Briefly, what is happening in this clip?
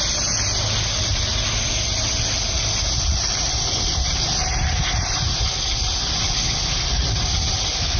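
Garden hose spray nozzle hissing steadily as it showers water over plants in pots.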